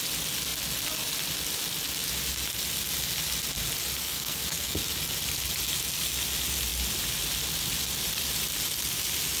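Cut-up marinated chicken breast frying in a non-stick pan: a steady sizzling hiss with scattered small pops and crackles.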